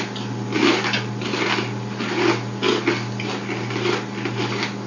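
Rye chips crunching as they are chewed, in irregular short crisp crunches about once a second, over a steady low hum.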